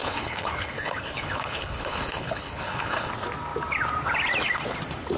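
Birds calling: a couple of held whistled notes and a quick run of chirps a little past the middle, over scattered sharp ticks and taps.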